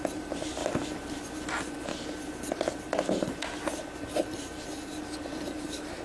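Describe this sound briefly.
Plastic toy roller rolling out Play-Doh on a tabletop: faint rubbing with scattered light taps and clicks of the roller and fingers on the table.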